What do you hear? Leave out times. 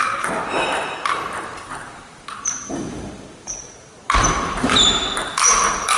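Table tennis ball clicking. A few scattered clicks come while the server gets ready.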